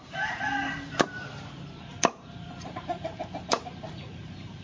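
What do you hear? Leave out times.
A large knife chopping crispy-skinned fried pork belly on a wooden cutting board.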